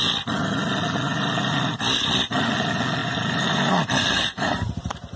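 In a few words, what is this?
dog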